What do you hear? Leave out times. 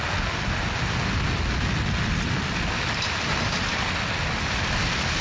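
Steady hiss of rain and wind around a tarp shelter, with wind rumbling on the microphone.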